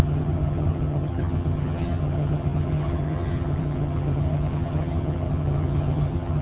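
Steady road and engine noise from inside a moving car's cabin: a low rumble of tyres and engine at cruising speed, with a steady hum over it.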